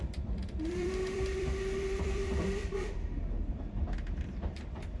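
Narrow-gauge steam train running, heard from inside a carriage: a steady low rumble with scattered clicks from the wheels. About a second in, the steam locomotive's whistle sounds one long steady note lasting about two seconds.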